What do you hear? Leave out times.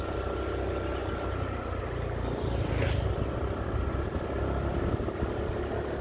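A motorbike engine running steadily while riding down a steep, winding hill road. The level dips briefly.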